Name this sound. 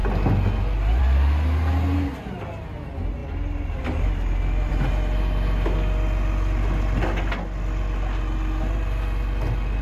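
garbage truck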